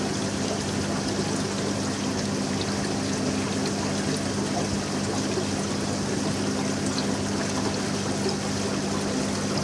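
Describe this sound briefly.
Marine reef aquarium's circulating water: steady trickling and pouring with a constant low hum underneath, unchanging throughout.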